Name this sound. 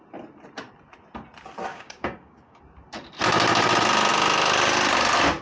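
impact wrench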